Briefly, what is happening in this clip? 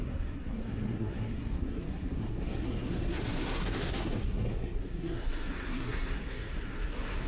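Wind rushing over the microphone of a camera on a tandem paraglider in flight, a loud steady rumble that rises in three stronger gusts.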